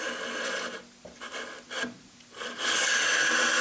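Wooden clock case rubbing and scraping against a spindle sander's sanding sleeve and table as it is worked around the notch, in uneven strokes with the longest one near the end.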